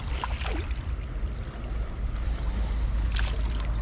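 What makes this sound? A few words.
fish splash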